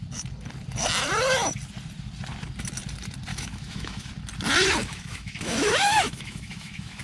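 An animal crying three times, about a second in and twice more around five and six seconds in, each call rising and then falling in pitch, over a steady low rumble.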